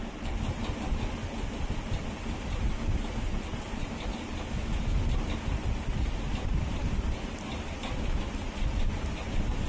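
Steady rushing noise with a heavy, fluctuating low rumble.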